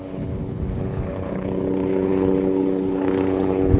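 A firefighting helicopter flying overhead: its rotor and engine make a steady hum of several pitches that grows louder as it approaches.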